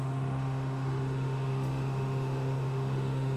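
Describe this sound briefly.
A running machine's steady low drone, a constant hum with overtones that neither rises nor falls.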